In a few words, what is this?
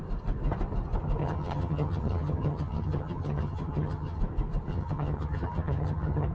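steam train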